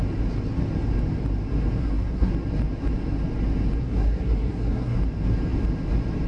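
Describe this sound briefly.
Cabin noise inside a Boeing 737 airliner on its approach to land.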